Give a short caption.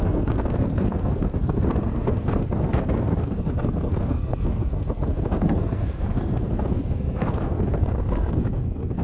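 Wind buffeting a camera microphone on a moving motorcycle: a loud, steady low rumble with crackles, drowning out the engine.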